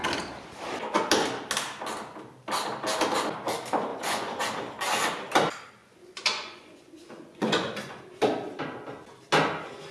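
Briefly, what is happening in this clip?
Irregular clicks, knocks and plastic rattles of hand work on car trim, snipping and pulling off cable ties, with a couple of short pauses.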